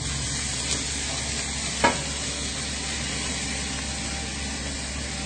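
Food sizzling steadily on a hot cooking surface, an even frying hiss. A light click comes about a second in and a sharper knock about two seconds in.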